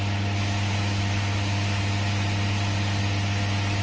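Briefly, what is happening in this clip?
Steady electrical hum with an even fan-like hiss inside a closed Ferris wheel gondola, from the cabin's air-conditioning and heating unit running.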